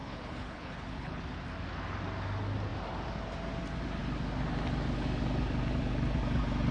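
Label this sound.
car exhaust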